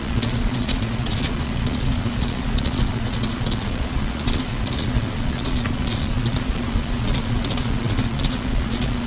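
Felt-tip marker tip tapping dots onto paper: faint, irregular light ticks, several a second.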